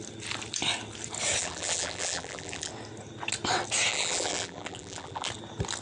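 Close-up eating by hand: fingers squishing rice in gravy and smacking, wet chewing with many small mouth clicks. A longer, louder wet hissing sound comes about three and a half seconds in, as a handful of rice goes into the mouth.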